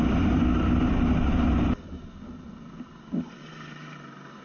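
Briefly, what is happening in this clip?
Dirt bike engine running under changing throttle, its pitch rising and falling.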